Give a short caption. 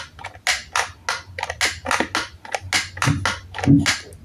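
Plastic clicking and rattling of a LEGO Technic joystick linkage being worked by hand, driving the orange levers of a LEGO remote.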